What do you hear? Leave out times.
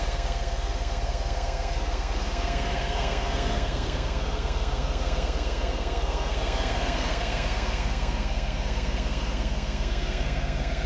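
Honda Acty HA4 kei truck's small three-cylinder engine idling steadily, heard from inside the cab.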